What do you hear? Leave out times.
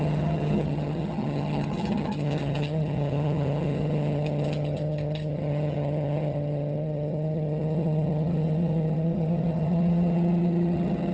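Race car engine at speed, heard from inside the cockpit.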